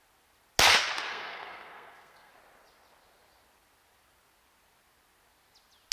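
Two shots from a .22 PCP air pistol built on a Huben K1 action, fired unregulated at high power, about five seconds apart. Each is a sharp crack that fades out over a second or more.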